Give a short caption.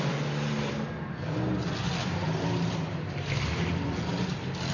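Engines of compact demolition-derby cars revving hard. Their pitch climbs and drops over and over as the cars shove against each other.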